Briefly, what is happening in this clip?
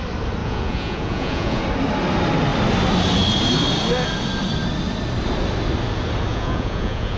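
Private jet passing low overhead on its landing approach: loud, continuous engine noise whose pitch sweeps as the aircraft goes over.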